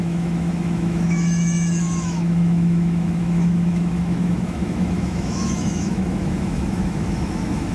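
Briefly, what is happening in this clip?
Cabin noise of a Boeing 737-900ER: a steady hum.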